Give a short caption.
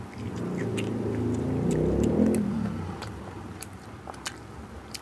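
Close-miked chewing and mouth sounds of someone eating fried bangus (milkfish) and rice by hand, with small wet clicks and smacks.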